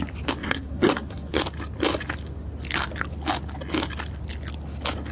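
Close-miked chewing of a mouthful of food: wet mouth smacks and clicks at an irregular pace of about two a second, the loudest near the end. A steady low hum runs underneath.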